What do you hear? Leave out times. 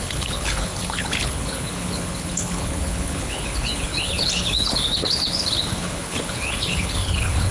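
Scales being scraped off a freshwater drum with a bone scraper: a loose run of short scratchy strokes and clicks, with a few soft low thuds.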